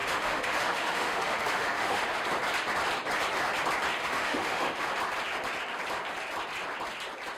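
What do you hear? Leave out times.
Audience applauding.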